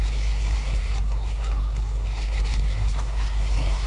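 Steady low rumble on a body-worn camera's microphone while a bass is reeled in, with one sharp click near the end.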